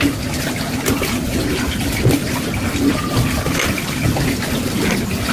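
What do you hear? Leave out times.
Small wooden segment blocks of sonokeling rosewood and petai jawa wood clicking and knocking as they are set down and pushed together on a tabletop. There are a few sharp knocks.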